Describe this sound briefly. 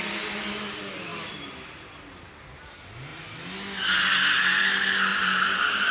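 Small hatchback car drifting in circles: engine held at high revs while the tyres squeal.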